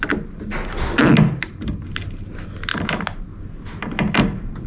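Hard plastic parts of a Railblaza StarPort rail mount knocking and clicking as it is handled and lined up on its clamp on a stainless steel boat rail. The sounds are irregular, with the loudest a thump just under one and a half seconds in and another sharp knock near the end.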